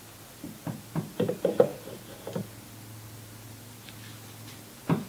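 Hard painted statue parts knocking and clicking against each other as a backpack piece is handled and fitted onto the figure. A quick run of about eight light taps comes early, then one sharper knock near the end.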